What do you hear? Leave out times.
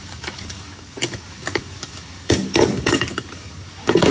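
Metal clinks and knocks from handling a small engine's flywheel, crankcase and hand tools on a workbench. They come as scattered sharp clicks in small clusters.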